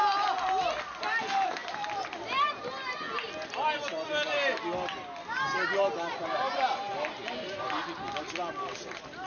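Many high-pitched voices overlapping, children and adults shouting and calling out during youth football play.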